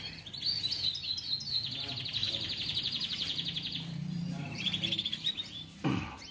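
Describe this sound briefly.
Many caged canaries singing at once: a dense chorus of chirps and warbles.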